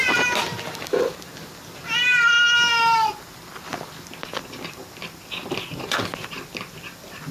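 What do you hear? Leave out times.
Cats eating dry kibble from a plastic bowl.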